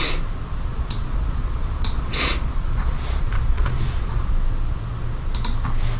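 A few faint, scattered computer keyboard key presses and clicks, with a small cluster near the end, over low steady room noise.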